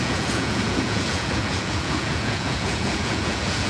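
Union Pacific coal train rolling past: a steady low rumble of railcar wheels on the rails.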